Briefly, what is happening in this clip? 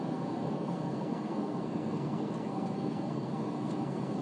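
Aircraft engine droning steadily, heard from inside the cabin.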